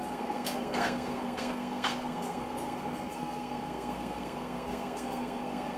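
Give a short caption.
Covered pot of steak simmering on a glass-top electric stove: soft bubbling under the lid over a steady hum.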